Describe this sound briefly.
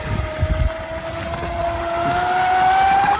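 Electric RC speedboat's brushless motor whining at speed.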